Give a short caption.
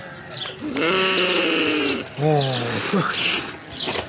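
A flock of sheep bleating, many calls overlapping one after another.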